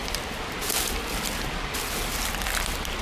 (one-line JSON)
{"title": "river Drava, Loka - dry grass, river flow, stones", "date": "2014-09-28 12:55:00", "latitude": "46.48", "longitude": "15.75", "altitude": "233", "timezone": "Europe/Ljubljana"}